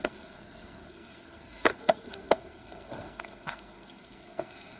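Heavy wooden blocks knocking on wood as they are set onto the pressing plate of a wooden basket wine press. The knocks are sharp and scattered, with a cluster of four about two seconds in.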